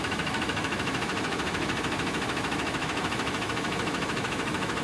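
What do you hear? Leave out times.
Automated side-loader garbage truck's lift arm dumping a cart: repeated metallic clanks and bangs of the cart and arm over the running truck engine, with a hydraulic whine that rises and falls.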